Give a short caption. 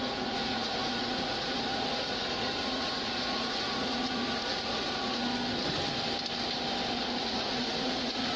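A concrete mixer truck and a concrete pump running together while the truck's drum unloads concrete into the pump's hopper: a steady mechanical drone with a held low hum. Faint whining tones rise slightly in pitch now and then.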